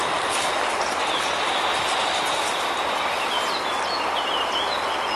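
Steady outdoor background hiss, with a few short bird chirps in the second half.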